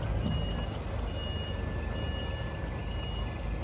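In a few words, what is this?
truck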